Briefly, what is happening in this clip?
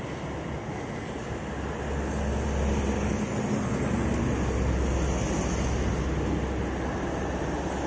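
Road traffic going past: diesel trucks and motorbikes, their engine drone swelling and fading as each vehicle passes, over steady tyre and road noise.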